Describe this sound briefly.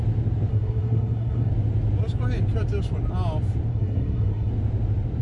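Steady road noise inside a moving car's cabin: a low engine and tyre drone at cruising speed.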